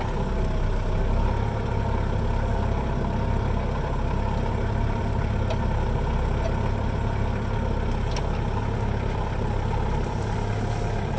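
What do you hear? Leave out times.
Truck engine running steadily at low revs.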